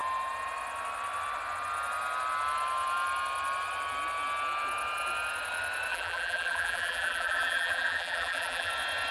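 Tupolev Tu-154's three rear-mounted jet engines spooling up, a slowly rising whine over a steady rush, as the airliner sets off on its takeoff run.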